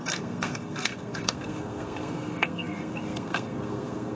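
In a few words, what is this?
hand tool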